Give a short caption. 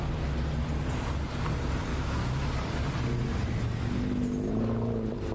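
Cars and a motorcycle driving past one after another at low speed, their engines revving as they pull away.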